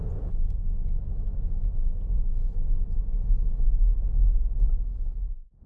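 Steady low rumble of road and engine noise inside a moving car's cabin. The sound cuts out briefly near the end.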